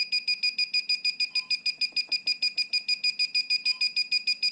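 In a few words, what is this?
beeper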